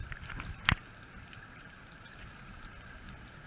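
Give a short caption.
Water sloshing and gurgling around a snorkeler's camera at and just below the surface, with a few louder splashes, over a steady hiss.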